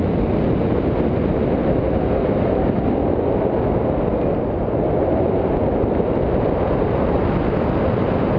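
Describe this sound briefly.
Wind rushing over an action camera's microphone on a paraglider in flight.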